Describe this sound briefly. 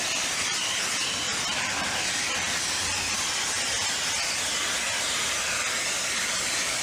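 Slurry-blasting nozzle running continuously, a steady loud hiss as the jet of compressed air, water and abrasive strikes the steel deck, stripping corrosion and washing off salt.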